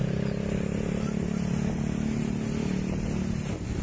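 Motorcycle engine running at a steady pitch amid road traffic, its note fading out near the end.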